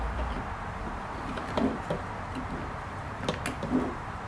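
A few light clicks and taps as the parts of a tripod head are handled and fitted together while a new tension spring is set in place.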